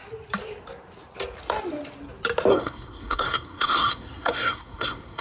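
Metal skimmer spoon knocking against a steel cauldron as cooked saffron rice is spooned into it: a string of sharp, irregular clinks.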